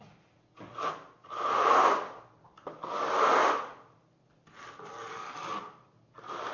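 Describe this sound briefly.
Steel spatula scraping across fibreglass mesh in wet lime mortar, pressing the mesh down to embed it in the mortar.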